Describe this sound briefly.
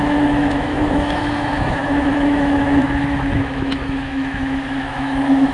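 Electric bike motor giving a steady hum under power, over wind and tyre rumble.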